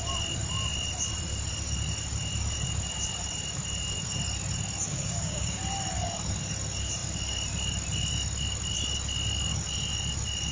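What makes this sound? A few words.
cricket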